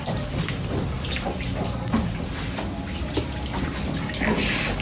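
Water dripping and splashing onto a wet concrete floor, as small irregular drips and trickles with a brief burst of splashing near the end.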